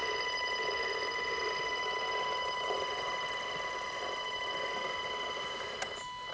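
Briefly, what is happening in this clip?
Electric drive of a scale RC crawler truck whining with a steady high-pitched tone as it creeps slowly up a dirt slope at low throttle.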